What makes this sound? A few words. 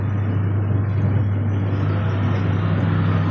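hum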